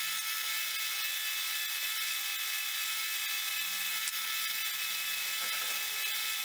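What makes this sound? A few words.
belt sander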